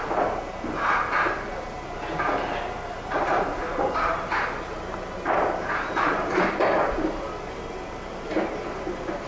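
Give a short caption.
Scattered knocks and clacks of pool balls at a low level, including the clatter of balls being gathered and racked in a triangle.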